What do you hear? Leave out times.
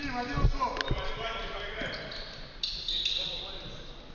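Futsal ball being kicked and bouncing on a wooden hall floor, with short thuds that echo in the large hall.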